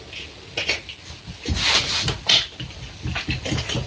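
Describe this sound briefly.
Scattered short handling noises of a plastic PET drink bottle at a table, with sharp clicks and knocks.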